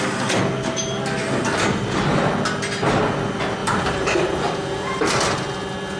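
Aluminium die-casting machine running with a steady hum, broken by about five sharp metal clanks and knocks as the die works and the casting is handled; the loudest clank comes about five and a half seconds in.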